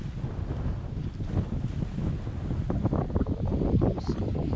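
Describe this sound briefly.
Wind buffeting the microphone in gusts over small waves lapping and splashing against shoreline rocks.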